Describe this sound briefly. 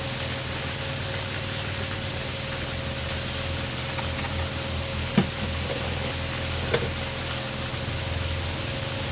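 Ceramic tile being tapped down into a bed of cement mortar: two single knocks.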